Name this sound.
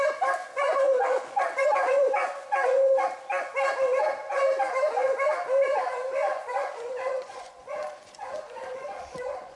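beagle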